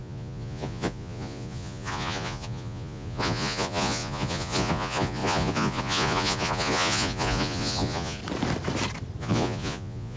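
Rustling and crinkling with scattered small clicks and knocks, busiest in the middle and dying down near the end.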